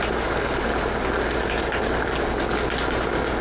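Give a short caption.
Tofu frying in a pan of hot oil.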